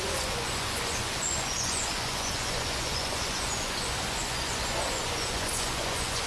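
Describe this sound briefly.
Outdoor lakeside ambience: a steady low rumble of background noise, with small birds chirping and a pigeon cooing now and then.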